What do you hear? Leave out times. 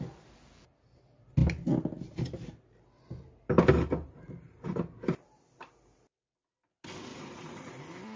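Puffed lotus seeds (makhana) clattering as they are tipped by hand into a steel mixer-grinder jar, with knocks of the jar and lid being handled.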